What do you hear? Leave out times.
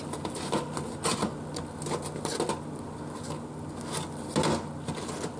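Hands flipping biscuit-dough donuts in an air fryer basket: irregular soft taps and knocks as the donuts are picked up and set back down against the basket.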